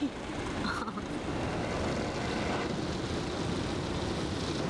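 Automatic soft-touch car wash: spinning cloth brushes scrubbing the car's side with soapy water, heard from inside the car's cabin as a steady rushing noise.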